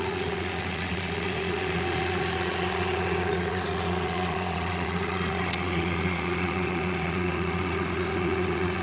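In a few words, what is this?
diesel engine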